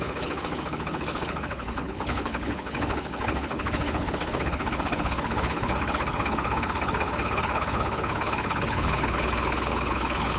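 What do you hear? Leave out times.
Farmtrac tractor's diesel engine running steadily, heard from the driver's seat.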